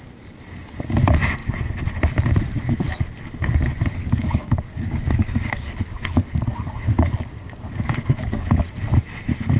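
Irregular knocks, clicks and low rumbling: handling noise on a camera held close to a fishing rod as a hand works the spinning reel.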